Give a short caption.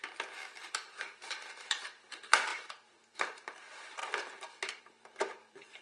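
Irregular clicks, scrapes and rustles of a plastic toy blaster and its cardboard packaging tray being handled while its twist-tie wires are taken off.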